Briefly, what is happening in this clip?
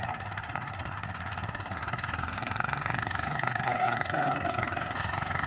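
Swaraj 735 FE tractor's three-cylinder diesel engine working under load as it pulls a fully loaded trolley, its revs rising and falling.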